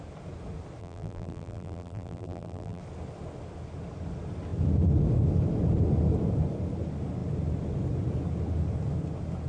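Steady low rumble of a car driving in the rain, with a louder deep rumble swelling about four and a half seconds in and slowly dying away.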